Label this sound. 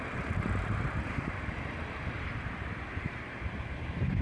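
wind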